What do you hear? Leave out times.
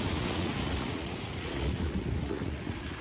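Big sea waves breaking and washing up the beach in surges.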